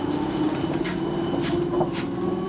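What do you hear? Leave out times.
Amsterdam tram heard from inside the car, pulling away from a stop: the electric motors give a whine that rises in pitch, over a steady running rumble, with a few sharp clicks along the way.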